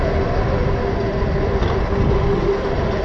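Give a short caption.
Riding noise from a Super73 S2 electric motorbike under way: wind buffeting the microphone and tyre roar, with a steady whine from the electric motor running through it.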